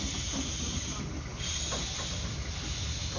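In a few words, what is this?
steam locomotive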